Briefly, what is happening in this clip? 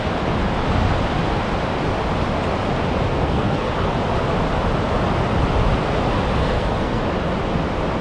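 Steady wash of sea waves on the beach, with wind rumbling on the microphone.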